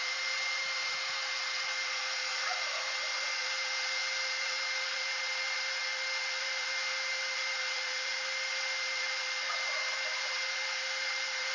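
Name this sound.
drill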